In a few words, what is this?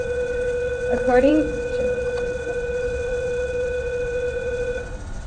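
tone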